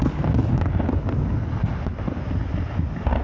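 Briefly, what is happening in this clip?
Fireworks display: a continuous irregular string of bangs, pops and crackles from aerial shells bursting, over a low rumble.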